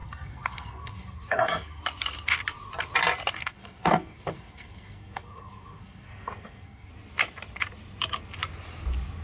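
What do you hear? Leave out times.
Electric angle grinder with an abrasive disc running steadily against a rusted steel double-bit axe head, grinding off the rust.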